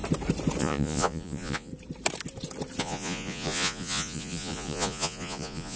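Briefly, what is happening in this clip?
A small engine running steadily with an even, rapid pulse. Over it come wet squelches and splashes as a hand digs in shallow mud and water.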